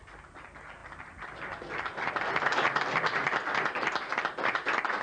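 An audience applauding: faint at first, swelling to full, steady clapping about a second in.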